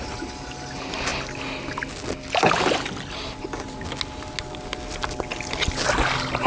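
A hooked snook splashing at the water's surface beside the boat, with one loud splash about two and a half seconds in, then water sloshing as it is scooped into a landing net near the end. A couple of sharp clicks and a faint steady hum lie underneath.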